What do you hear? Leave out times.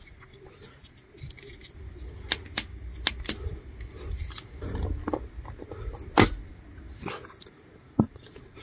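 Hands unpacking and handling a small plastic desktop vacuum cleaner: scattered sharp clicks and snaps of the plastic housing.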